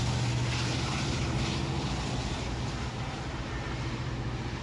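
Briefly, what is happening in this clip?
Freight train passing close by.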